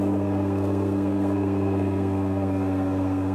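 Nissan 370Z's V6 engine idling loud and steady just after being started.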